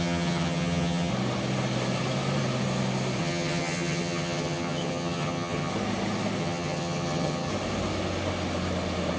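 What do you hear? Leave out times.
Shantui SD16L crawler bulldozer's diesel engine working under load as it climbs a steep dirt slope, its pitch dropping and rising several times, on a ground test after a transmission replacement.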